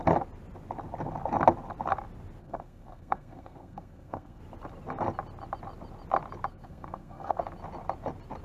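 Irregular knocks, scrapes and rattles as a freshly landed fish and fishing gear are handled against the hull of a plastic sit-on-top kayak.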